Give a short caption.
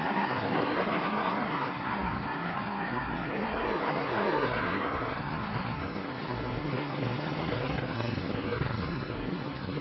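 Road traffic on a busy city street.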